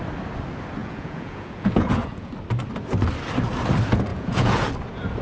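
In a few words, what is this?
wind noise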